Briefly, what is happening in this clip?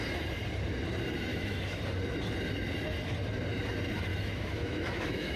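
Coal train hopper wagons rolling past: a steady rumble of steel wheels on the rails, with several steady high tones ringing over it and occasional sharp clicks.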